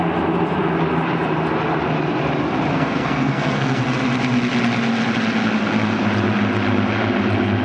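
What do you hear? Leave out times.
Formation of Spitfires and Hurricanes flying past close overhead, their Rolls-Royce V12 piston engines making a loud, steady drone.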